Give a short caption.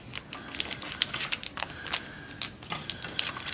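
Clear acrylic plastic pen case being handled and opened by hand: irregular clicks, taps and light scraping of hard plastic.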